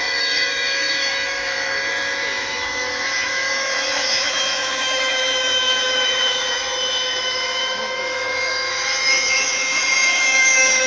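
Several radio-controlled racing boats running at speed on the water, their small high-revving motors blending into one steady, high buzz with several pitches held at once.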